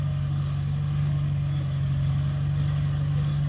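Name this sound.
tractor engine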